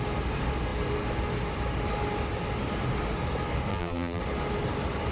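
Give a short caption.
Double-stack container freight wagons rolling past at speed: a steady, loud rumble and clatter of wheels on the rails.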